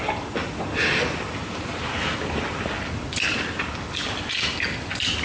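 Close-miked chewing of a mouthful of glass noodles and vegetables: a sharp mouth click at the start, then soft, wet mouth sounds, most of them in the second half.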